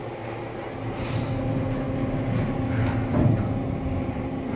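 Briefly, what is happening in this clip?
Steady mechanical hum inside the cab of a Kone traction elevator.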